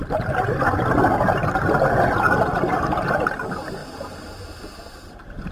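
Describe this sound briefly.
Scuba diver breathing through a regulator underwater.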